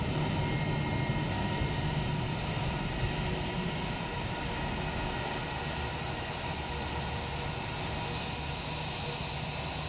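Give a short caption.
Airbus A319-131's IAE V2500 turbofan engines running at taxi power: a steady jet whine with several high tones held throughout.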